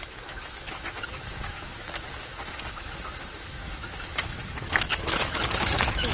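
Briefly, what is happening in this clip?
Mountain bike rolling downhill on a rocky dirt track: tyres crunching over loose stones and the bike rattling.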